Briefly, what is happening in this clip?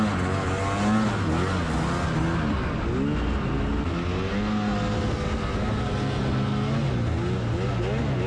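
Arctic Cat Alpha One M8000 snowmobile's 800 two-stroke twin engine being ridden hard, revving up and dropping back again and again with the throttle, its pitch rising and falling many times.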